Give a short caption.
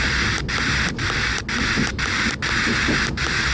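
FM radio hissing with static between stations while it is tuned up the band in steps.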